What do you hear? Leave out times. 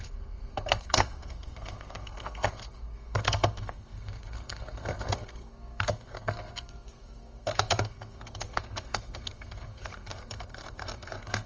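A small screwdriver and hands working on a laptop's plastic bottom cover: irregular clicks, taps and light scrapes as the cover's screws are taken out.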